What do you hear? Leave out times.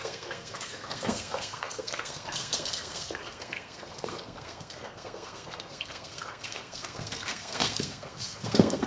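A litter of puppies eating together from one bowl: a steady run of wet lapping, chewing and small clicking sounds.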